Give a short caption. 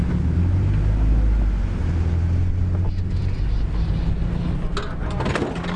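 Off-road Jeep engines running at low revs while crawling over rock, the pitch rising and falling as the throttle is worked.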